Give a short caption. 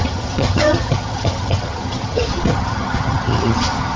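Children's voices in short calls and squeals, some rising and falling in pitch, with several sharp knocks scattered between them.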